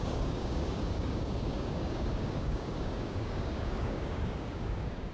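Sea surf breaking and washing up the beach, the hiss swelling near the start and dying away toward the end, over a low rumble of wind on the microphone.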